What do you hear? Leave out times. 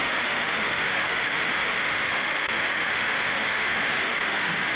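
Heavy hail and rain pelting down in a dense, steady, loud hiss.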